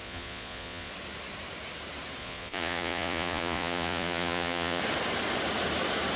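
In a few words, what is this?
waterfall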